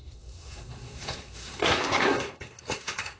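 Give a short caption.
Wooden flat-pack furniture being broken apart by hand, its panels cracking and clattering down onto paving slabs.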